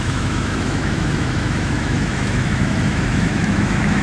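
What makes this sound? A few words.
engine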